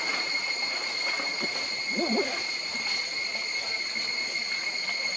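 Steady high-pitched drone of insects, with a brief low warbling call about two seconds in and a louder burst of high chirring near the end.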